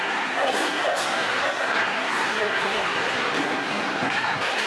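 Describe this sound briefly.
Many spectators' voices talking and calling out at once in an ice hockey arena, with a few sharp knocks of sticks and puck on the ice and boards.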